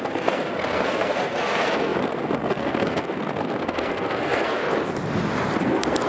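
Airflow buffeting the microphone of a camera carried on a paraglider in flight: a steady, even wind rush. A few faint clicks near the end as the camera is handled.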